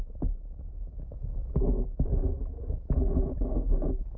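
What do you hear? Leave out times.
Muffled underwater sound from a camera submerged in shallow lake water as it is moved along the bottom: a steady low rumble of water against the housing.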